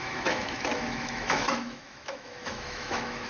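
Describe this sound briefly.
Puffed rice cake machine running, a steady hum with several held tones from its hydraulic drive.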